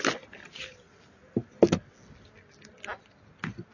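Handling noise from a beehive's plastic cover sheet being lifted off and laid aside: a series of short crackles and knocks, the loudest a little under two seconds in.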